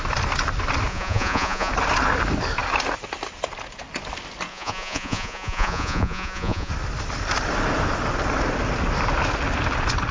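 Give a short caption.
Heavy wind buffeting on the microphone over a low rumble, as from riding a mountain bike downhill at speed.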